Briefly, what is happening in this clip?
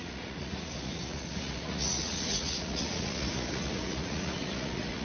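Covered box wagons of a long goods train rolling past: a steady low rumble and rattle of wheels and running gear on the rails, with scattered faint clicks.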